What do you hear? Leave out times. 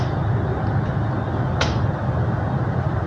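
Small handling clicks from a clear drinking cup and plastic water bottle.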